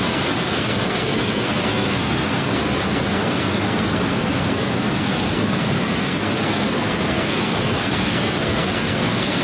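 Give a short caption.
Steady rain falling onto a swimming pool's surface, an even hiss with no single loud event.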